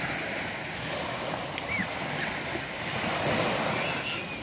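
Small waves breaking and washing up on a sandy beach: a steady rush of surf with wind on the microphone, swelling a little about three seconds in.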